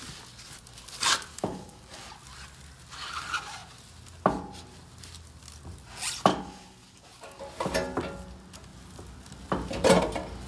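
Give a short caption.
Handling noise: clothing rubbing against the microphone, with scattered knocks and clicks.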